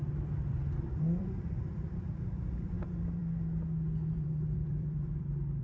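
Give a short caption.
Infiniti G37 sedan's VQ37 V6 with its muffler deleted, heard from inside the cabin while cruising: a steady, solid exhaust tone over tyre and road noise.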